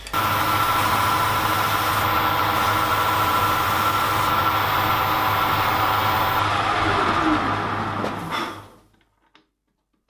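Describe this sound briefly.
Metal lathe running with its three-jaw chuck spinning.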